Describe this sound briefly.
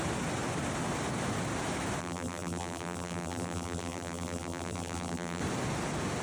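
Swollen mountain river rushing through white-water rapids over boulders: a loud, steady rush of water.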